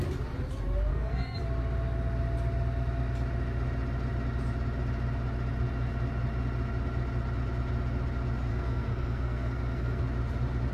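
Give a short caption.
DAF DB250 double-deck bus's diesel engine idling steadily.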